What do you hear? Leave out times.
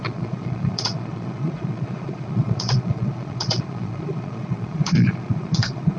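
Computer mouse clicking.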